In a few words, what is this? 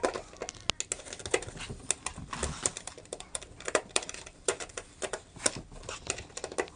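cat scratching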